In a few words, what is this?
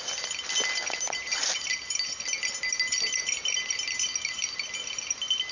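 hound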